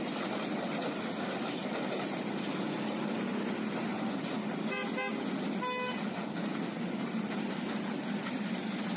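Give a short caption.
Diesel locomotive 2402 hauling a passenger train past at speed.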